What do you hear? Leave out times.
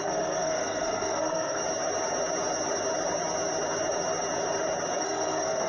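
Indesit front-loading washing machine on its spin cycle, the drum spinning at a steady speed. The motor and drum give an even whir with a thin high whine over it.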